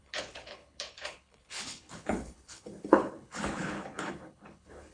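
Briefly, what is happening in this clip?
Tool rest of a homemade plywood lathe being shifted and clamped by hand: wood scraping and knocking on wood in several short spells.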